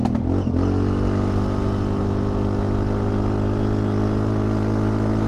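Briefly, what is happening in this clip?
Linhai 400S Dragonfly ATV's single-cylinder engine running loud through a cheap fake Akrapovic aftermarket exhaust while cruising on the road. The throttle is eased off and opened again several times.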